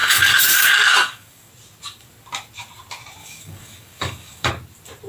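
Rapid metallic clinking of kitchenware for about the first second, then stops. A few scattered light taps and knocks of handling dishes follow.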